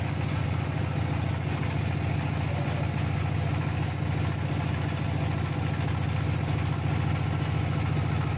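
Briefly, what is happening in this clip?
Log band sawmill running, its blade cutting a slab from a large log with a steady loud drone.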